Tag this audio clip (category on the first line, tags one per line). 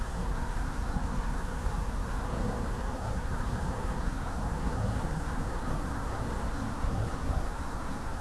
Soundscapes > Nature
soundscape
nature
alice-holt-forest
phenological-recording
meadow
raspberry-pi
natural-soundscape
field-recording